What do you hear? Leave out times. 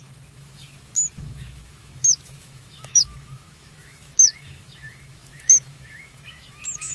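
Bird chirping.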